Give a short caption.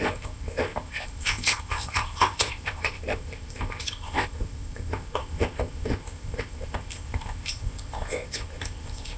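A person chewing and biting food close to the microphone, heard as faint mouth clicks and soft crunches.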